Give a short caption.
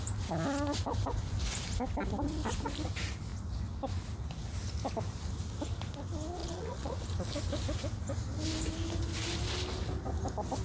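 A flock of chickens clucking in short, scattered bursts as they forage, with frequent small clicks and rustles of scratching and pecking in straw.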